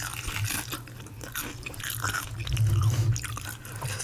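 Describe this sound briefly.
Close-miked eating of fried chicken: bites into the crispy breading and chewing, with many short irregular crunches and crackles.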